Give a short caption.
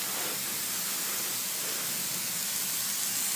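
Steam iron pressed on a damp towel over carpet, hissing steadily as steam is driven into the pile to lift a furniture dent.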